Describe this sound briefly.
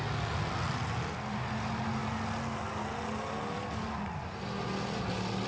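Several demolition derby cars' engines revving hard and racing, their pitch repeatedly rising and falling over a dense, steady din.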